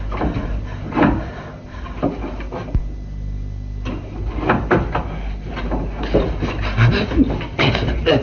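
Scattered knocks and rubbing of a wooden door moving in the dark, with a man's heavy breathing toward the end.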